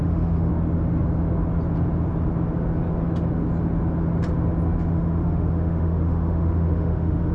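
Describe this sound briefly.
Steady cabin drone of a Boeing 737-800 with its CFM56-7B engines at constant thrust: a deep hum with a few steady tones above it, unchanging throughout.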